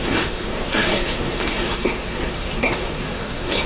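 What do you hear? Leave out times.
Breakfast-table tableware: a spoon and cutlery clinking against a bowl and dishes in light, scattered taps.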